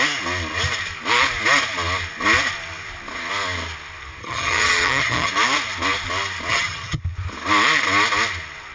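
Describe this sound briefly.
Kawasaki dirt bike engine revving up and down, pitch rising and falling again and again as it is ridden hard along a twisty wooded dirt track, heard from a helmet-mounted camera.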